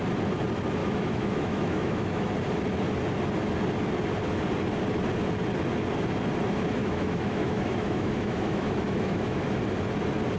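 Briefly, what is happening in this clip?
Boeing 787-8's Rolls-Royce Trent 1000 jet engines running steadily: an even rushing noise with a constant low hum, no change in level.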